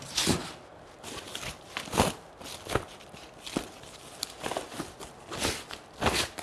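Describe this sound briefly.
Thin plastic packaging bag rustling and crinkling in irregular crackles as it is pulled off a projector.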